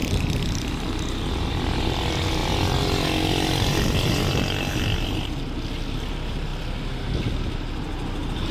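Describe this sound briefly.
Coach bus engines running as buses pull out.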